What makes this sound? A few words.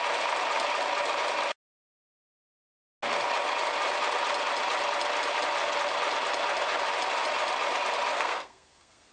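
sewing machine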